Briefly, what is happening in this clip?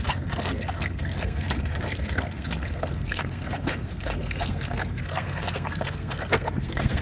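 Dog lapping and slurping water from a plastic bottle held to its mouth, with water spilling and dribbling onto the ground. It makes a quick, irregular run of wet clicks over a steady low background hum.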